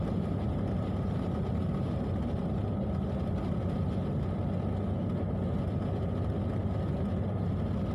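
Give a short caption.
Steady engine and tyre noise inside a car's cabin as it drives along an open road at an even speed.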